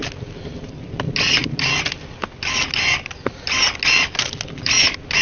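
Cordless electric pruning shears cutting hazelnut shoots: a series of short mechanical whirs, roughly one a second, with a few sharp clicks between them.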